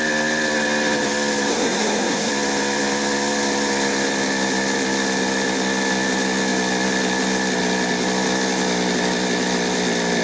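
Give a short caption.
Mil Germany two-stroke chainsaw engine catching on a pull of the starter cord and running at a high, steady idle.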